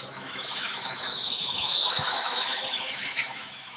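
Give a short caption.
Supertoy E88 mini quadcopter's small motors and propellers whining in flight, the high pitch wavering up and down as it manoeuvres low over the ground.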